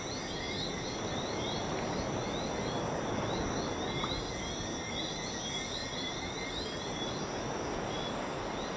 Anse des Rochers, Saint-François, Guadeloupe - Beach, waves, insects & Frogs at night by J-Y Leloup
At night, very close to the sea and its waves, a small wood, with insects & frogs
Guadeloupe, France, 3 December 2020